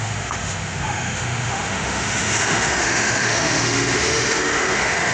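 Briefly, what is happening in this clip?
Motor scooter passing by on the road.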